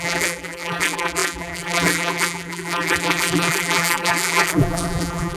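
Garlic being ground by hand: quick, rhythmic rasping strokes that stop near the end.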